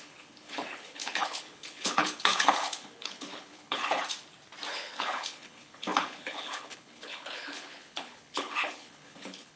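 Spatula stirring and scraping fried cauliflower through thick Manchurian sauce in a non-stick wok, making irregular scraping and clacking strokes against the pan.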